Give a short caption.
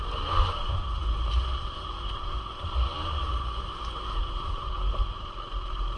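Suzuki LT80 quad's small two-stroke engine running under way, its pitch wavering up and down with the throttle over a continuous low rumble.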